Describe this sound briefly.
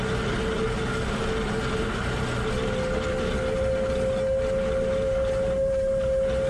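Shay geared steam locomotive SL-31 running along the track, heard close to its truck: the bevel gears and wheels turn with a steady mechanical clatter and rumble.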